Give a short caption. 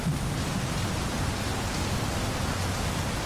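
Heavy rain pouring steadily in a thunderstorm, a loud even hiss, with a low rumble that swells and fades at times.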